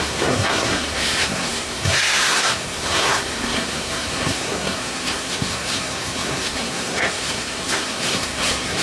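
Hands lightly patting and pressing soft scone dough on a floured worktop, shaping it without kneading: faint soft pats and rustles, with a louder brief rustle about one and a half seconds in.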